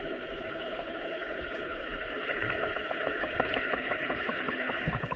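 Underwater sound picked up by a submerged camera in a lake: a muffled, even hiss with faint steady tones, and a run of faint rapid clicks, about five a second, in the second half.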